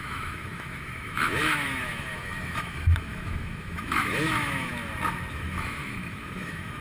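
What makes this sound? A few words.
motorcycle engine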